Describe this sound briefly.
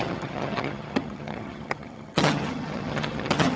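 Aerial firework shells bursting in quick succession.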